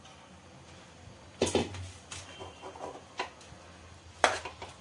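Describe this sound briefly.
Metal spoon scraping and clanking against a steel bowl and pan as grated carrot goes into the pan and is stirred: several sharp clanks with scraping between them.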